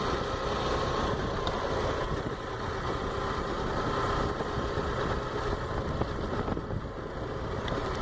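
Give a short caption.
Motorcycle riding along a road: a steady engine drone mixed with heavy wind rumble on the microphone.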